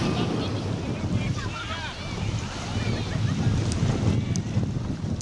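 Wind rumbling on the microphone over small waves lapping the shore, with distant voices of swimmers calling out about one and a half seconds in.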